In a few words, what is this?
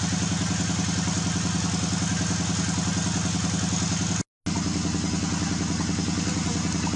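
engine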